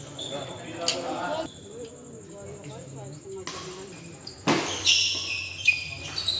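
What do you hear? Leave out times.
Badminton rallies.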